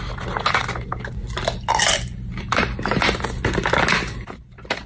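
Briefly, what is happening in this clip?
Close-miked crunching and chewing of Carolina Reaper peppers, mixed with a plastic bag crinkling as the peppers are pulled out one after another.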